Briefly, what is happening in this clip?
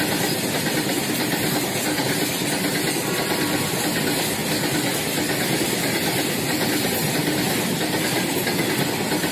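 Long rake of BCNHL covered freight wagons rolling past on the rails: a loud, steady rumble and clatter of steel wheels on track.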